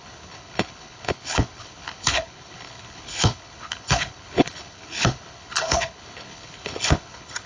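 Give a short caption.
Stiff game cards being flipped through by hand, each card slid off the stack with a short click, often two clicks close together.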